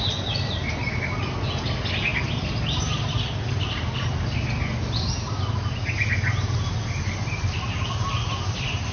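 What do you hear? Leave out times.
Wild birds chirping and calling: many short, scattered chirps over a steady low hum of outdoor background noise.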